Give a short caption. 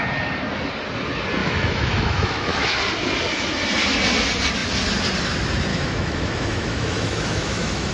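Airbus A350 airliner's Rolls-Royce Trent XWB jet engines passing low overhead on landing approach with the gear down: a loud, steady jet roar with a whine, parts of which slide down in pitch as the plane goes over.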